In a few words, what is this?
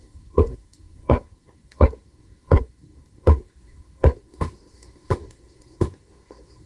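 chopping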